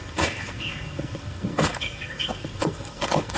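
A metal blade prying and chipping into a hardened mud dauber nest, giving several sharp cracks about a second apart as chunks of dried mud break away and fall onto concrete.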